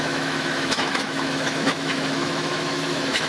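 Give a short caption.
A mini excavator's diesel engine runs steadily, its drone shifting slightly as the hydraulics work. Scattered sharp clanks and knocks come over it.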